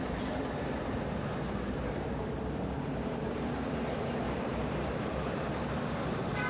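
Steady road-traffic noise, a continuous rumble and hiss with faint vehicle horns in it.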